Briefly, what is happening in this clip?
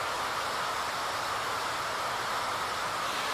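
Steady drone of a tugboat under way, a low engine hum beneath an even rush of wind and water.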